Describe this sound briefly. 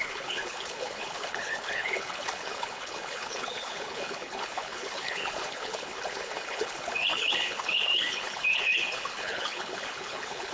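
Steady rush of a shallow river flowing past, with a bird calling over it in four bouts of short, high chirps.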